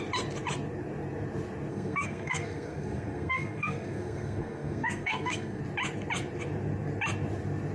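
A cat chirping at a window: about a dozen short, sharp, high chirps, mostly in pairs or threes, the excited chirp a cat makes while watching something outside.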